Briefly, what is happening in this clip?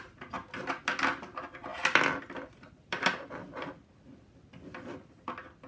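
Scattered clicks and clatters of the SmartGames Snow White plastic toy house being handled: its hinged plastic shutters snapped open and shut, and the house knocking on a wooden table.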